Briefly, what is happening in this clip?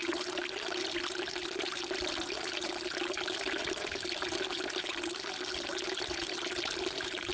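Water falling in a steady, unbroken stream and splashing into water, the running sound of a temple's stone water trough.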